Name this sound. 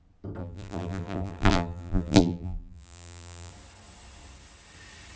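sandblaster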